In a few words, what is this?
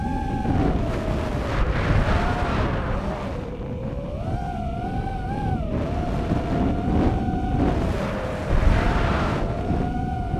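drone motors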